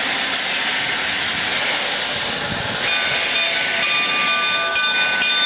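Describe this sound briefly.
Narrow-gauge steam locomotive blowing off steam with a loud steady hiss.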